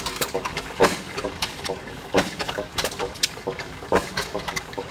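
Antique flywheel stationary gas engines running. Loud exhaust pops come at irregular spacing, about one a second, with lighter clicks and chuffs between, as several engines fire at once.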